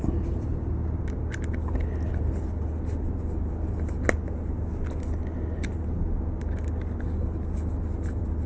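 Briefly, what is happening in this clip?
Small screwdriver snugging up the screws in the cover of a Hornady case prep trio: scattered light clicks and scrapes of the bit in the screw heads, over a steady low hum.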